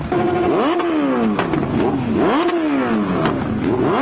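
Pickup truck engine revved hard about three times, each rev climbing quickly and then falling away more slowly, with a couple of sharp cracks between revs.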